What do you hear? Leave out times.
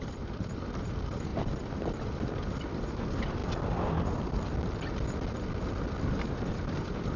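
Bicycle pet trailer rolling along a street: a steady rumble and rattle from its wheels and frame on the road surface.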